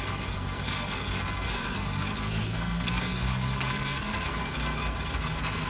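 Street ambience: a car engine running with a low hum that rises a little in pitch midway, under gentle rain, with birds chirping.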